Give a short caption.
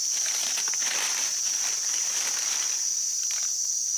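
Steady high-pitched chorus of forest insects.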